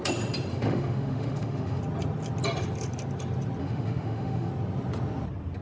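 Steady machinery hum with a few sharp metallic clicks and knocks, typical of workshop work; a faint steady tone in the hum drops out about five seconds in.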